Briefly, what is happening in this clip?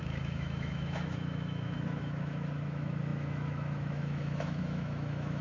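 Snowblower's Princess Auto replacement engine running steadily at idle, not yet throttled up. A high, thin squeal comes and goes several times over the engine.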